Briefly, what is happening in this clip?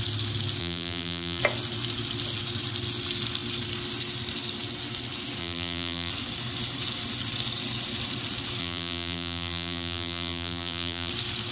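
Pork chop sizzling steadily as it fries in a pan of hot, bubbling oil.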